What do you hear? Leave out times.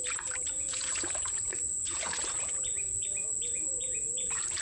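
Mangrove creek ambience. An insect drones steadily at a high pitch, and a bird gives quick runs of chirps several times.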